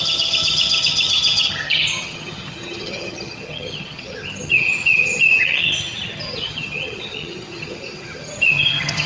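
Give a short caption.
Several songbirds singing in turn: short trilled phrases and chirps.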